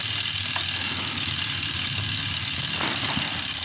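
Road bike drivetrain turning in top gear: the chain runs over the big chainring with a steady, quiet running noise and a few faint ticks. Meanwhile the front derailleur's high limit screw is being backed out to stop the chain rubbing on the derailleur's cage plate.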